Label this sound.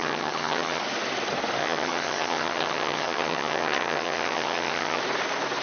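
helicopter rotor wash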